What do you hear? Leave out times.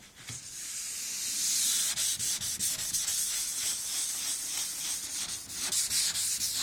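Hand wet sanding of two-pack epoxy primer on a car body panel with 500-grit paper on a sanding pad.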